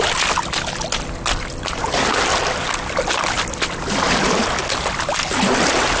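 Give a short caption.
Feet wading through shallow floodwater: repeated irregular splashing and sloshing with each step.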